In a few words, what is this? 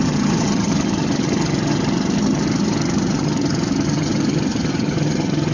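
model aircraft engine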